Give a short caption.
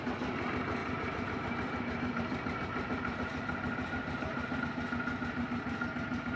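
Single-cylinder diesel engine of a two-wheel walking tractor running steadily with a rapid, even chug.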